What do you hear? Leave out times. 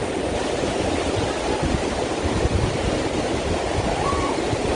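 Fast river rushing over rocks: a steady, unbroken wash of white water.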